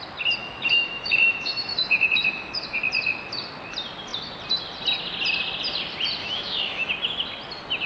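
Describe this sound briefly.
Songbirds singing: rapid, high chirps and trills in near-continuous phrases, broken by a few short lulls.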